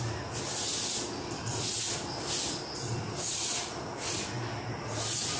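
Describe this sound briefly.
Broom sweeping a concrete floor.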